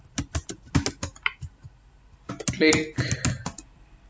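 Computer keyboard being typed on in quick, irregular keystrokes, a short pause, then more keystrokes. A brief spoken word cuts in about three seconds in.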